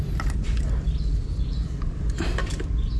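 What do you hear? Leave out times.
A machine running with a steady low hum, with scattered sharp clicks and knocks over it.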